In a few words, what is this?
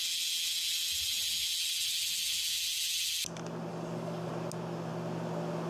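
cicada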